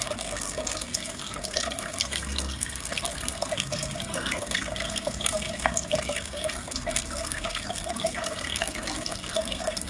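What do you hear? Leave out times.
Aquarium water running steadily: a continuous trickling, bubbling wash with fine crackling ticks and a wavering mid-pitched gurgle.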